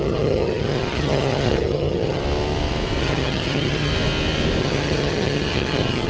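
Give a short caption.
Ducati Panigale 1199R's V-twin engine heard on board at racing speed, its pitch climbing under acceleration and dropping sharply as it slows, over and over through the lap.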